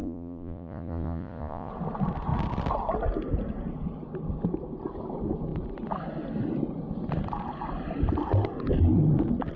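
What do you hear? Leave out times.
Sea water heard through a submerged camera microphone.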